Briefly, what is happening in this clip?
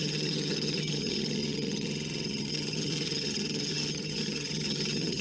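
WEN 3421 mini lathe running steadily with a motor whine, while a hand-held turning tool cuts into the spinning wood blank, giving an uneven scraping, cutting noise.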